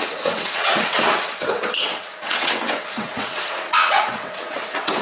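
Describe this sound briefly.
Cardboard carton being worked up and off a PC case: the carton scrapes and rustles against the white styrofoam end caps and the plastic wrap. It is a run of short rustles and scrapes.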